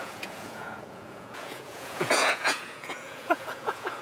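Short, breathy vocal outbursts from people inside a car: two loud bursts about two and a half seconds in, then a few quick short sounds near the end, over a low, steady background.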